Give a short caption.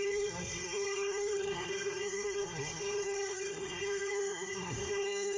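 Acctek 6015 CNC router's two electric spindles running at a steady high-pitched whine while their engraving bits cut shallow grooves into a wood board.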